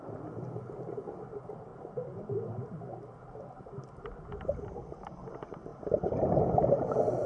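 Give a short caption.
Scuba diver breathing through a regulator underwater.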